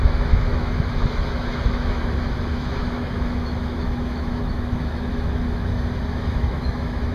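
Diesel engine of a loaded inland container ship under way on a river, a steady hum over an even hiss.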